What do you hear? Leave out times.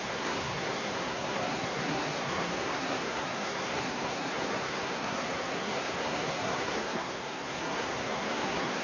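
Nantahala River flowing.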